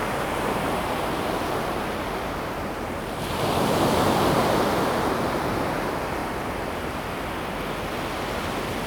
Sizihwan, Gushan District, Kaohsiung - on the beach
Sound of the waves, on the beach
Zoom H2n MS+XY